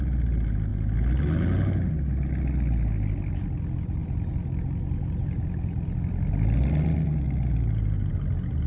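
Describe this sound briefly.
Dodge Challenger's 6.4-litre HEMI V8 running loudly through its modified exhaust, blipped several times so the pitch rises and falls.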